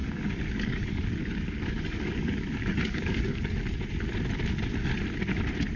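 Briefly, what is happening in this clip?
Mountain bike riding fast down a rocky, bermed trail: steady tyre rumble and wind on the on-bike microphone, with frequent sharp knocks and rattles as the bike runs over rocks.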